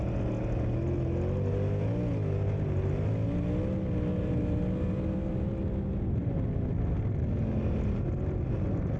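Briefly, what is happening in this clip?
Sprint car's V8 engine at racing speed, heard up close from a camera mounted on the car.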